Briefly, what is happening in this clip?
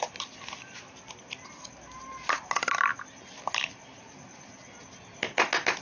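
Hands preparing chewing tobacco.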